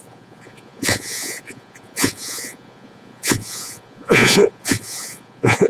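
Cardboard mailer box being opened by hand: a string of short scrapes and knocks about once a second as the lid and flaps are pulled, some followed by a brief rustle. A couple of them carry a short creak, the loudest about two-thirds of the way in and near the end.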